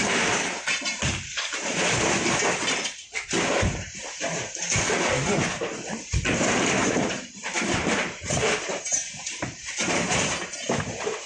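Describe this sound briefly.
Long poles scraping and jabbing at a compacted volcanic sand cliff face, with loose sand and grit coming down in irregular short rushes.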